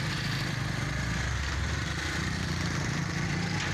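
Motorcycle engine running steadily on the move, with a steady rushing noise over it.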